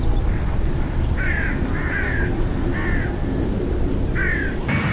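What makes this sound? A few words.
crow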